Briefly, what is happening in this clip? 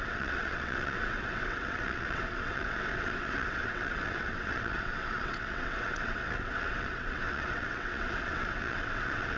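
ATV engine running steadily at cruising speed, with tyres on a gravel trail and wind noise on the microphone.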